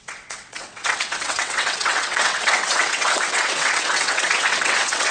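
Audience applauding: a few scattered claps that build within about a second into steady, full applause.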